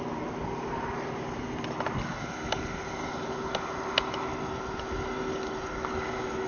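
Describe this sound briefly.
Steady low hum of an aerial cable car's station machinery as the large cable wheel turns.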